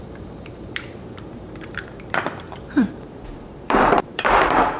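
Stainless steel and ceramic bowls knocking and clinking as they are set down on a table: a few light clicks, then a cluster of louder knocks and clattering near the end.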